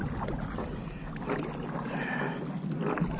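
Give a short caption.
Water lapping and splashing around a Kaskazi Dorado II kayak.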